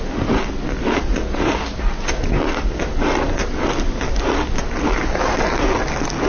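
Frozen shaved ice crunching up close as it is chewed and squeezed by hand: a dense run of sharp, irregular crunches and crackles, several a second.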